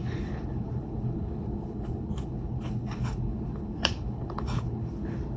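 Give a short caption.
Small hand knife cutting and scraping into a leather insole being prepared for hand-welting: faint, irregular short strokes.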